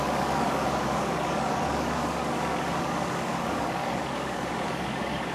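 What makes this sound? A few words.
engine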